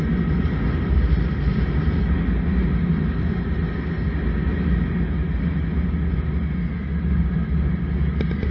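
Suzuki Bandit 1200 motorcycle riding at steady road speed: a constant low engine and wind rumble with no change in pace.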